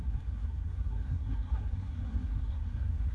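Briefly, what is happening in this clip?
A 1991 Isuzu Trooper driving along a dirt two-track, a steady low rumble of engine and tyres with occasional knocks and rattles as it goes over bumps.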